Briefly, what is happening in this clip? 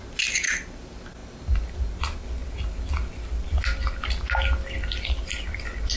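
Close-miked baking sounds in a glass mixing bowl.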